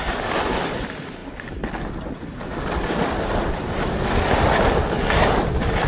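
Wind rushing over the microphone of a camera carried by a skier, with the scraping hiss of skis on packed snow swelling and fading through the turns, loudest past the middle.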